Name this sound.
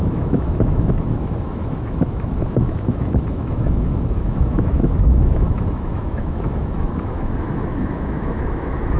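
car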